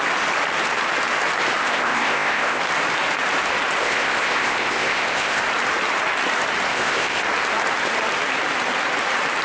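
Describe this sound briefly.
Audience applauding.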